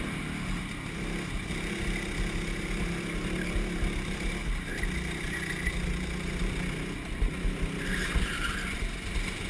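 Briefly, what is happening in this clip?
Go-kart engine running flat out on a lap.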